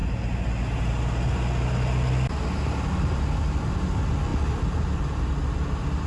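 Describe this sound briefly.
Cabin noise of a moving vehicle: a steady low engine and road drone with tyre and wind hiss over it.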